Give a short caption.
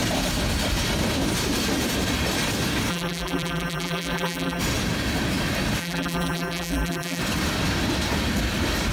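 A freight train of tank cars rolling past: a steady rumble of steel wheels on the rails, with the repeated clickety-clack of wheels crossing the rail joints.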